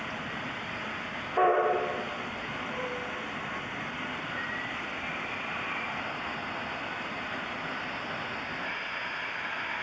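2-8-0 steam locomotive standing in steam with a steady hiss, giving one short toot of its steam whistle about one and a half seconds in.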